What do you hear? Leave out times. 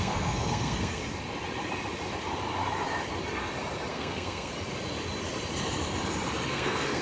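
Diesel locomotive horn sounding several blasts as a freight train approaches.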